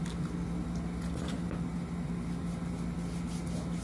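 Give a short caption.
A steady low mechanical hum with room noise throughout.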